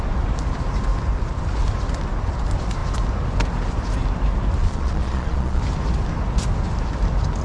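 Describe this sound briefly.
Outdoor city street background.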